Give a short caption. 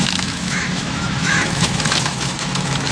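Hands crushing and crumbling dry sand-cement lumps, the grit and gravel crackling and crunching as they break and fall into a plastic basin, with many small sharp clicks. A steady low hum runs underneath.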